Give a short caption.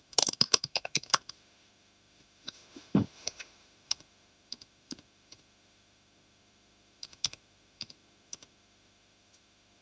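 Computer keyboard keys clicking as card details are typed in.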